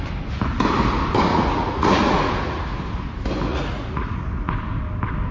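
Tennis ball impacts on a covered clay court: three sharp, echoing pops in quick succession in the first two seconds, then a few fainter taps of the ball bouncing.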